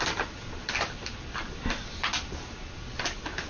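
A plastic dog-treat bag crinkling as it is handled, in short irregular crackles.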